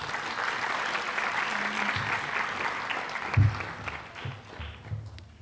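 Audience applauding, starting at once and dying away over the last two seconds, with a single low thump a little over halfway through.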